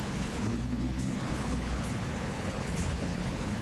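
Car engine and exhaust running at low speed, heard from inside the cabin: a steady low drone.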